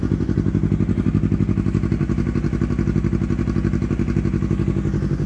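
Yamaha R3's parallel-twin engine idling steadily through an Akrapovic full-system exhaust, a fast, even pulsing note.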